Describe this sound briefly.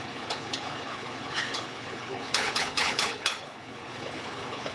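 Metal spoon stirring tomato paste into boiling vegetable soup in a stainless steel pot, clinking against the pot now and then.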